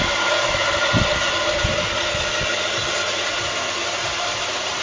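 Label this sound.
hum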